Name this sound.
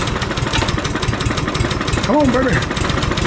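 lawn mower engine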